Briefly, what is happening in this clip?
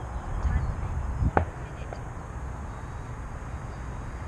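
Gusty wind buffeting the microphone, a low rumble that swells and eases.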